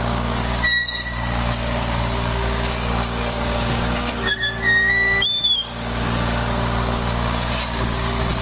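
John Deere 35G compact excavator's diesel engine running steadily under digging load as the bucket scoops sand. Short high-pitched squeals come about half a second in and again around four and a half to five and a half seconds in.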